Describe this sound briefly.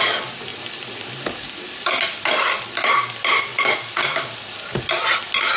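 A spoon scraping and knocking cooked squash out of a saucepan into a blender. A couple of single strokes come first.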